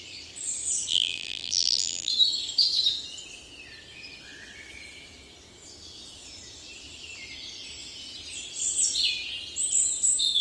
Montigny-le-Tilleul, Belgique - Birds in the forest
Robin. At the backyard : a Blackbird and Common Chaffinch.